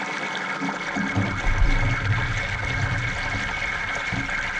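Kingfish steaks sizzling in hot oil in a frying pan, a steady crackling hiss. From about a second in, a few low bumps come over it as the steaks are shifted with metal tongs in the pan.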